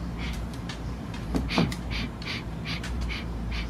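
A man sniffing the cologne on his wrist in a rapid series of short sniffs, about three a second.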